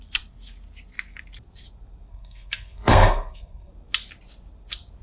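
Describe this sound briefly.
Hand work at a bench: scattered small clicks, taps and short scrapes, with a handful of louder sharp knocks spread through.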